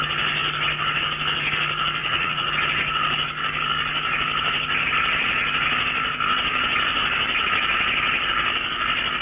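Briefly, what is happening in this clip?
A dense night chorus of small frogs and crickets calling together. It is a steady, rapid trilling and chirping with no pauses.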